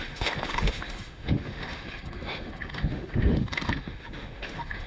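Mountain bike riding a rough downhill trail: irregular knocks and rattles from the tyres and bike over a low rumble, with a few heavier thumps.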